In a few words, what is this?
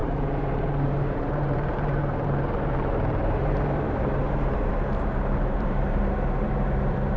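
engine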